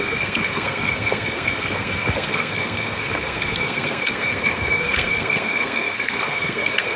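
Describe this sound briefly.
Night insect chorus: a steady, high, pulsing trill at two pitches.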